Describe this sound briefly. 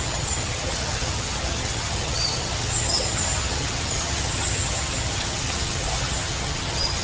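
Small birds chirping over and over against a steady hush of gently flowing creek water.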